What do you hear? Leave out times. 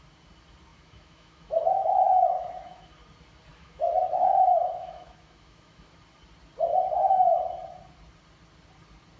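Male spotted dove cooing in its cage.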